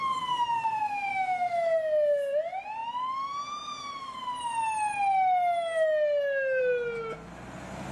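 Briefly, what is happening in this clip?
Fire engine siren wailing in long sweeps, each rising quickly and falling slowly.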